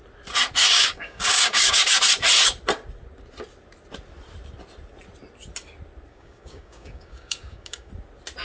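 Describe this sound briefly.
Diamond lapping plate scrubbed back and forth over the cracked Gorilla Glass screen of a broken Samsung Galaxy S10, roughing up the glass: a fast, gritty rasp of rapid strokes.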